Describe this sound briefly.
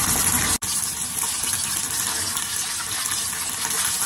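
Hot oil in a pot sizzling and bubbling steadily as cornstarch-coated chicken pieces deep-fry, the first of two fryings.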